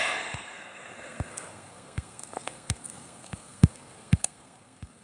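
Scattered light taps, about a dozen at irregular spacing, with the two loudest near the middle: fingertips tapping on a tablet's touchscreen while drawing.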